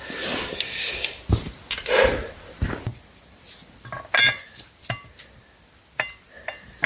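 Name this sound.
torque wrench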